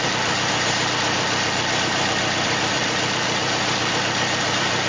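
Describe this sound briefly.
Mitsubishi D1650 compact tractor's diesel engine starting and running steadily.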